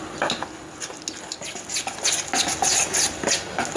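Metal spoon stirring a thick flour-and-spice batter in a stainless steel bowl, making faint, irregular clicks and scrapes against the steel.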